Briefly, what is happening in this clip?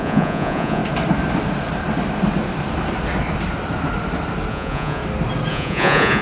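Steady running rumble inside a Vienna U-Bahn Type V metro car travelling through a tunnel.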